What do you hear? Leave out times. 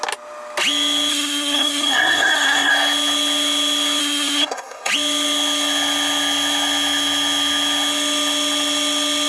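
Metal lathe running with a steady motor whine, its spindle turning a steel workpiece. It runs in three stretches that start and stop abruptly.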